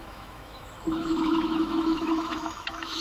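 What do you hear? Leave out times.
Scuba diver breathing through a regulator underwater.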